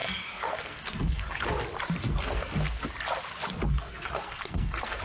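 Kayak paddle strokes in river water, a splash and swish about once a second, with wind buffeting the microphone.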